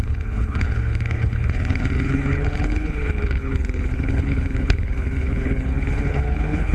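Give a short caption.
Rotax Max Junior kart's 125cc single-cylinder two-stroke engine heard onboard at racing speed, its pitch repeatedly climbing and falling as the driver works the throttle.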